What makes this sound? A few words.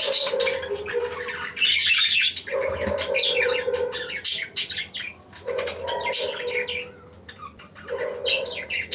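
pigeon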